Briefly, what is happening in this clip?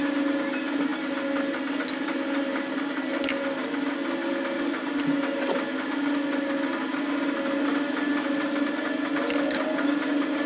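A steady low mechanical hum, with a few sharp clicks and taps from PVC-pipe rollers and wire being handled on a plastic bucket.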